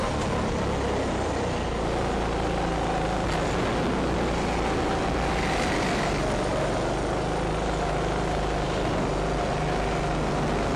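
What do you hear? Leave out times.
Go-kart engine heard from on board at driving speed, its pitch rising and falling as the driver lifts off and accelerates through the corners. Loud and steady.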